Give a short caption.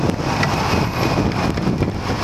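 Motorbike riding through traffic.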